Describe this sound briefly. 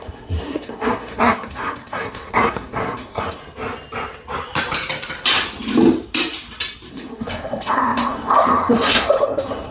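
A dog barking and whimpering, with rapid clicking throughout.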